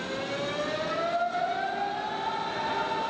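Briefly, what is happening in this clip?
Berlin S-Bahn class 481 electric train pulling away.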